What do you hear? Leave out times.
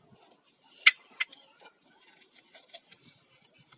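Paper masking tape being wrapped around a spirit level and the body of a hammer drill: faint scattered crackles and handling clicks.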